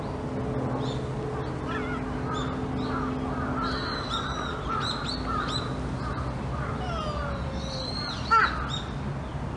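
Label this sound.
birds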